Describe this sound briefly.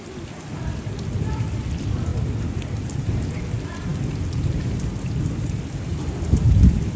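Steady heavy rain pouring onto a flooded paved lane.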